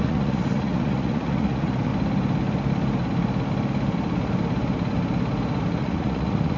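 A steady low hum with a faint even hiss: background room noise.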